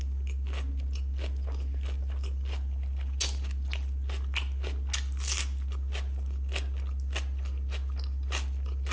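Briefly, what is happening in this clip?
Close-miked chewing of food, with many crisp crunching clicks, typical of raw onion and cucumber salad eaten with luchi and paneer curry. A steady low hum runs underneath.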